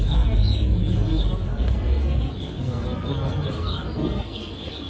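Many baby chicks peeping together, a constant chatter of short, high, falling peeps. A low rumble runs under the first two seconds or so.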